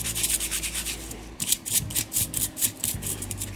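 A wet toothbrush scrubbing a clock wheel and its lantern pinion in cleaning solution: a quick run of rough brushing strokes, with a short pause a little before halfway.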